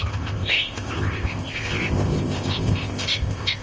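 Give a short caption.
A flock of zebra finches calling, many short nasal calls overlapping in quick succession, with wings fluttering.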